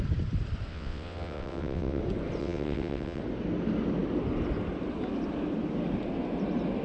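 Wind buffeting the microphone in gusts, settling about one and a half seconds in into a steadier low rumble.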